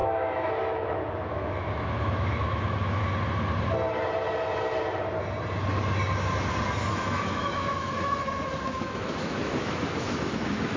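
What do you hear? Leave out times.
Diesel freight locomotive sounding two long horn blasts for a grade crossing as it approaches and passes, its engine rumbling beneath.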